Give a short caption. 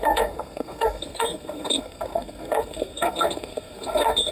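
Irregular clicking and crackling heard underwater, the clicks coming in uneven clusters with short lulls.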